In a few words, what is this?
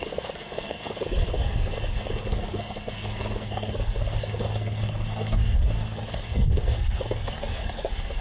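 fishing lure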